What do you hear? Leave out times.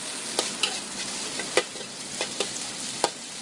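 Egg and sliced beef sizzling in hot oil in a wok, a steady frying hiss.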